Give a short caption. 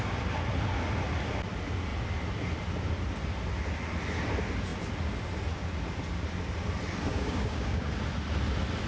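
Passenger train running at speed, heard from inside the carriage: a steady rumble and rushing noise.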